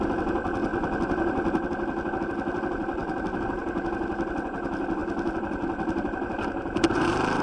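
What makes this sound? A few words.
motorcycle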